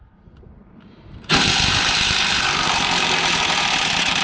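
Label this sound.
impact wrench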